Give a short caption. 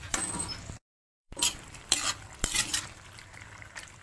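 Chicken pieces and chicken liver frying in a wok, a steady sizzle, with a metal spatula scraping and knocking against the wok in sharp clicks as the meat is stirred.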